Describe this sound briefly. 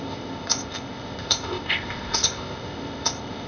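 Scattered clicks of a computer mouse and keyboard keys, short and sharp, coming irregularly, sometimes in quick pairs, over faint room tone.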